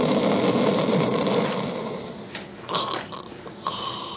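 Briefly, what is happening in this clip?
A man snoring in his sleep.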